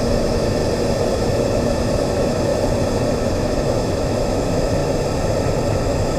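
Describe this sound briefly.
A steady hum and hiss with a few faint, unchanging tones and no distinct events.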